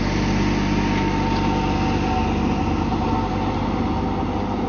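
New Holland 3630 tractor's diesel engine running steadily under load, pulling an 8-foot Maschio super seeder, with a thin steady whine over the engine note.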